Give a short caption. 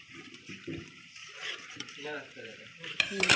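A steel spoon stirring vermicelli in milk in a metal saucepan, scraping and clinking against the pan.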